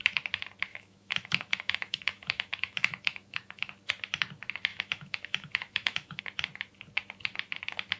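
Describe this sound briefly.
Continuous fast typing on a Zoom75 mechanical keyboard with stock factory-lubed BSUN Taro N Sweet Potato linear switches on heavy springs, a polycarbonate plate and MW Calico keycaps. It is a dense run of keystrokes.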